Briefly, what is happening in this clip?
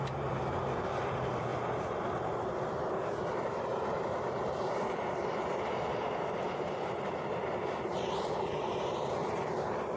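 Handheld gas torch flame running on a burning polymer pistol magazine, a steady rushing hiss without a break.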